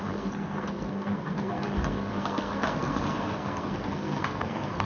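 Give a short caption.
Model railway diesel locomotive hauling a train of coaches along the track: a faint steady electric motor hum with a light patter of small clicks from the wheels on the rails.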